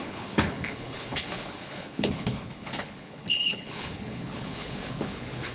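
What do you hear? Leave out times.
Knocks and clicks inside a passenger lift car.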